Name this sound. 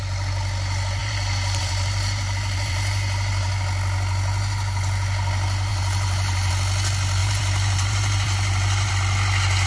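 tractor engine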